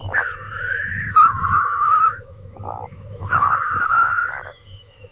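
Repeated animal calls: three drawn-out calls of about a second each, with short rapid pulsed notes between them, over a low steady hum.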